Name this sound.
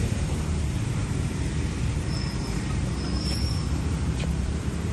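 vehicle engine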